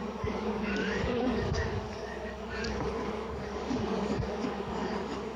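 Honeybees (Apis mellifera) buzzing steadily over an open hive, with scattered light clicks and scrapes of a hive tool working the dirt off the wooden frame bars.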